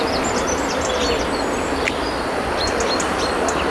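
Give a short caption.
Mountain river water flowing steadily.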